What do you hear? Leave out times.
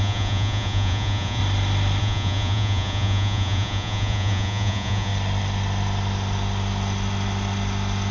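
Moragon M-1 light aircraft's piston engine and propeller running steadily at high power in the climb after takeoff, heard from inside the cockpit as a loud, even drone with a deep hum.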